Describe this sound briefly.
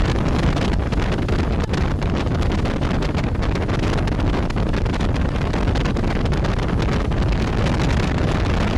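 Steady rush of a car driving at speed on a wet road: tyre and spray noise with wind buffeting the microphone.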